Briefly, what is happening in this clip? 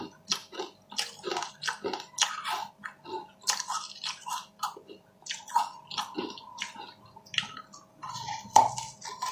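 Close-miked eating sounds: a person biting and chewing a soft, wet, seed-studded food, with irregular wet smacks, squishes and clicks of the mouth.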